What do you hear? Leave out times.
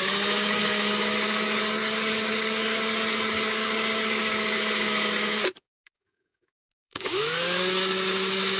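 Cordless drill drilling into a rivet post of a die-cast metal toy truck: a few quick trigger blips.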